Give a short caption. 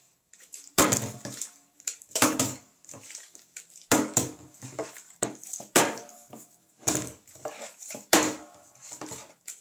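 A bottle tossed again and again in bottle flips, landing or toppling on a wooden tabletop.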